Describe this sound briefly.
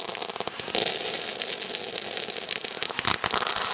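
Consumer firework going off at ground level, a dense continuous crackling of crackling stars.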